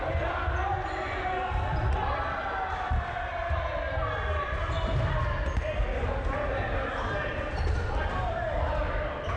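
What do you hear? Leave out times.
Rubber dodgeballs bouncing and smacking on a wooden gym floor, with players' voices calling out throughout, echoing in a large hall.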